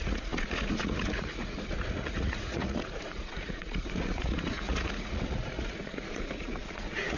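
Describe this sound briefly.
Mountain bike riding down a rocky dirt trail: tyres rolling over stones with a low rumble, and the bike rattling and knocking on every bump.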